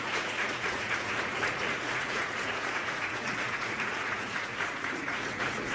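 Audience applauding, a faint, steady clatter of many hands clapping.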